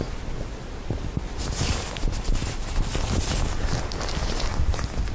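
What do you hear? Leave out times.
Close-up handling sounds of a squishy brain model stuck with acupuncture pins: soft irregular taps, scratches and crinkly rustles from a thin plastic glove working over it.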